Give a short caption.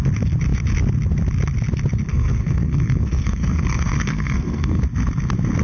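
Loud low rumble of wind buffeting a boot-mounted action camera's microphone while skiing fast downhill, with skis hissing and scraping over firm snow and occasional sharper edge scrapes.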